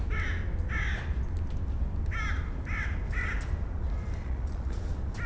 We are eating on the furnaces of the abandoned coke plant. A crow is looking to our bread and is asking us, in aim to have some of it.